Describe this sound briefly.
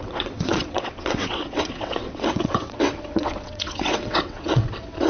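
Close-miked crunching and chewing of raw vegetables, bitter melon and green eggplant dipped in sambal.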